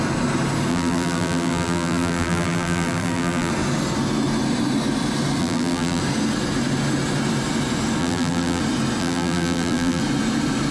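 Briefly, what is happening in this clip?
Steady in-flight cockpit noise of an aircraft: engine and airflow heard through the canopy as an even rushing noise over a low, steady drone.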